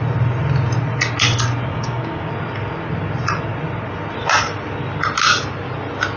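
Scattered sharp plastic clicks and light rustling from handling a coil of Cat 6 network cable and a handheld cable tester, with the two loudest clicks near the end, over a faint low hum.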